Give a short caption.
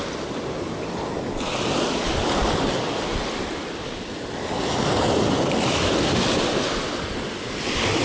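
Small waves breaking and washing up a sandy beach.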